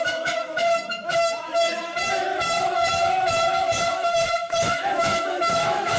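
Plastic stadium horns blown in a long, steady held note, with rhythmic clapping underneath.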